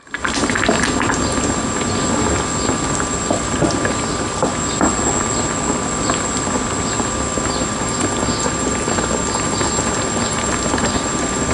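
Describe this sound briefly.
Korean soft tofu soup with kimchi simmering in a stainless steel saucepan: a steady bubbling with many small pops, broken by a few short edit gaps.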